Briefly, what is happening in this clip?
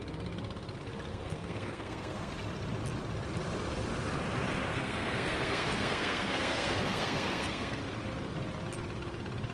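Small sea waves washing in over the rocks of a breakwater, with wind on the microphone.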